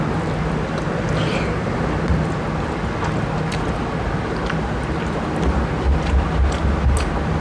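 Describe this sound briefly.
Eating rice and curry by hand: fingers squishing and mixing rice on a plate.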